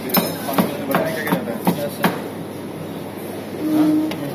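Chef's knife chopping on a plastic cutting board: a quick run of about seven knocks, roughly three a second, over the first two seconds, then one more knock near the end.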